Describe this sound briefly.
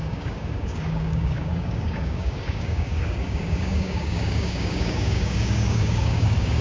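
Outdoor street ambience on a snowy street.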